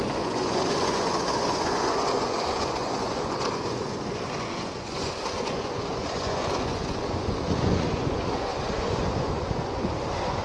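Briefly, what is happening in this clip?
Skateboard wheels rolling on rough asphalt.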